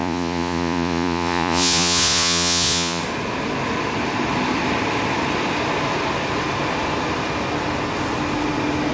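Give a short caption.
Stockholm Metro C14 train heard from inside the car as it runs along a platform and comes to a stop.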